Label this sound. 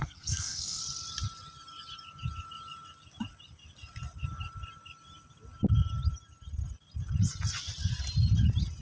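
wind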